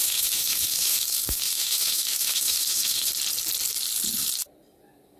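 Hot oil sizzling in a frying pan around egg-filled tomato rings and a whole green pepper, a dense steady hiss that cuts off suddenly near the end.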